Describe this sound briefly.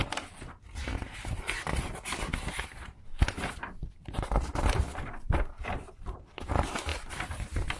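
Paper pages of a book being turned quickly one after another: a rapid, continuous run of swishing, crinkling page strokes with only brief gaps.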